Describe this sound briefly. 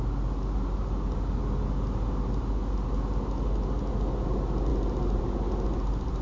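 Steady low background rumble and hum.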